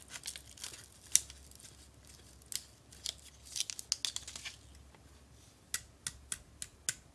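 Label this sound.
foil packet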